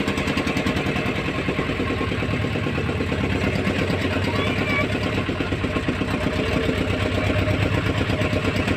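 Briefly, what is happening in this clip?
Motorboat engine running steadily under way, a fast, even chugging beat with no change in pace.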